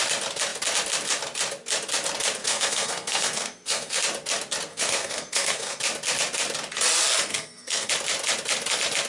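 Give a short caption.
1953 Smith-Corona Sterling manual typewriter being typed on quickly, a dense run of key and typebar clacks.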